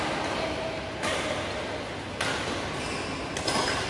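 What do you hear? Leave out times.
Badminton rallies in an echoing sports hall: sharp cracks of rackets striking the shuttlecock, close and from neighbouring courts, with short high squeaks of shoes on the court. Players' voices run underneath.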